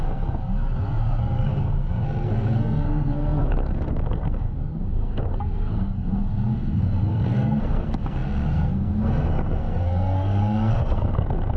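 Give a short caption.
Demolition derby van engines running loudly together, revving up and down.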